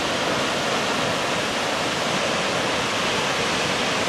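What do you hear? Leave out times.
Kegon Falls, a waterfall almost 100 m tall, plunging into its gorge: a steady, even rush of falling water.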